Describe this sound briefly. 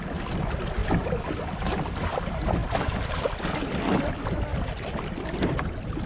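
Wind buffeting the microphone over water lapping against a small boat, with a few brief splashes or knocks scattered through.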